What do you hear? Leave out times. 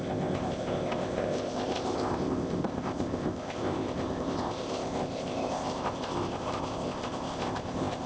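Motorised grape crusher-destemmer running with a steady rattling clatter as grape clusters are tipped into its hopper and drawn in by the auger to be crushed.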